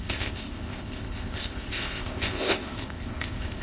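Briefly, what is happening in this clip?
Blue painter's tape being peeled and torn off a foam model-seaplane float in a string of short, irregular rips, some of it stuck down with dried urethane glue, and the removed tape crumpled.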